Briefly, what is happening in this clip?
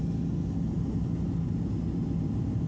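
Cabin noise of a Boeing 767-400ER in flight.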